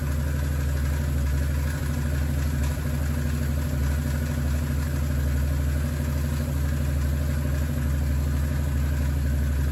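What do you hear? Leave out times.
Can-Am Maverick 1000R's Rotax V-twin engine idling steadily and loudly, after its rebuilt primary and secondary clutches and drive belt have just been fitted.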